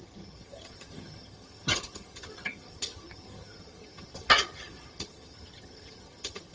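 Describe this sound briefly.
Metal serving spoon clinking against a stainless-steel cooking pot and steel plates as curry is ladled out. About ten sharp, irregular clinks.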